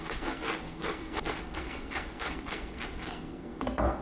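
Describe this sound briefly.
Knife cutting into a whole watermelon, the rind crackling in many quick, crisp snaps.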